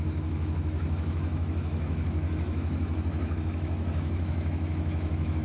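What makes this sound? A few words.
combine harvester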